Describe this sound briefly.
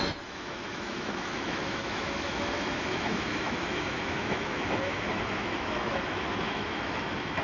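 Swiss Federal Railways passenger coaches rolling slowly through a curve, the wheels running on the rails with a clatter and brief high squeals from the flanges on the bend.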